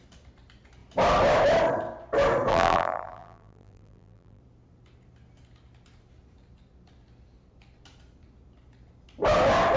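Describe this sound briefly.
A puppy barking.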